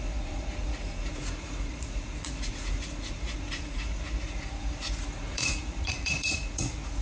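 Paintbrush clinking against a glass water jar: a quick cluster of sharp clinks about five and a half to six and a half seconds in, one with a short ringing tone, over a quiet room with a faint hum.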